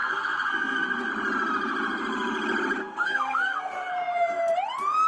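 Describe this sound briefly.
Several police car sirens sounding at once: a fast-warbling yelp over a slow falling wail.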